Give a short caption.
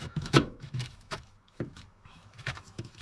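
A hand chisel scraping, knocking and prying chunks out of old, dried-out RV floor wood stiffened with a hardened tar coating: a rapid, uneven run of sharp knocks and scrapes.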